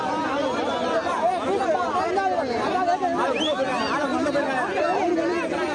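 A dense crowd of men talking over one another: a loud, unbroken babble of many voices, with no single speaker standing out.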